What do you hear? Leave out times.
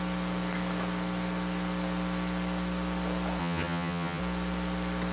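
Steady electrical mains hum, low and even.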